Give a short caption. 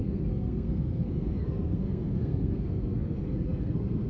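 Airbus A319 cabin noise in flight shortly after takeoff, heard from a seat over the wing: a steady low roar of the jet engines and rushing air.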